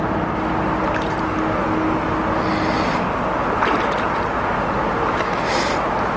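A hooked carp splashing at the surface beside a landing net a few times, over a steady background hiss.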